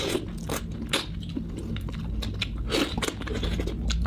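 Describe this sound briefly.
A person eating frog meat in a thick sauce, biting and chewing it off the bones, with many short, quick mouth clicks at an uneven pace.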